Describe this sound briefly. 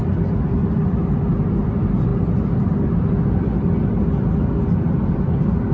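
Steady cabin noise inside a Boeing 737-800 in flight: its CFM56 turbofan engines and the airflow over the fuselage make an even rush with a steady hum running through it.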